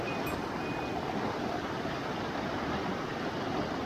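Mountain stream water rushing over rocks: a steady, even hiss of flowing water.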